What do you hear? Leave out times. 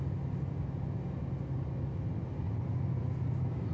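Cummins ISL9 inline-six diesel of a NABI 40-foot transit bus, heard from on board.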